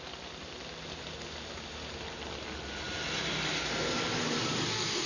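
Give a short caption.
Steady rain falling on a wet road.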